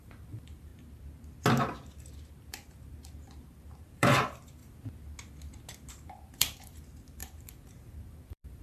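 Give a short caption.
LEGO Technic plastic beams, pins and a wheel being handled and pressed together by hand: scattered sharp clicks and knocks.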